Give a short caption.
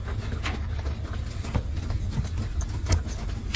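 Newborn puppies suckling at their mother, with many quick wet clicks and smacks over a steady low rumble.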